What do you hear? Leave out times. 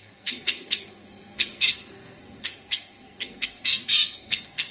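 Zebra finch calling.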